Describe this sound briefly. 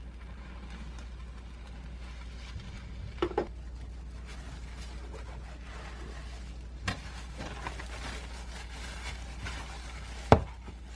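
Egg mixture sizzling as it fries in a square rolled-omelette pan on a gas stove.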